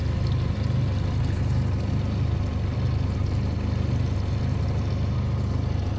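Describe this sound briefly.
A boat's outboard motor running steadily, a low even hum.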